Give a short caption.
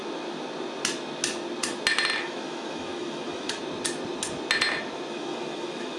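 Blacksmith's hand hammer striking hot steel on an anvil.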